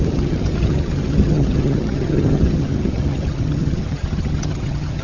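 Thunder rumbling low and unevenly over steady rain.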